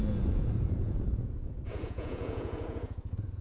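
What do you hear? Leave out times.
Honda XRE 300 single-cylinder engine being revved up and eased off during a wheelie.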